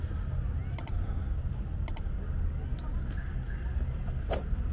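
A single high, bell-like ring that starts sharply about three seconds in and holds steady for about two seconds, after two pairs of sharp clicks.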